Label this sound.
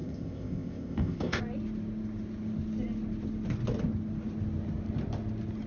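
elevator pump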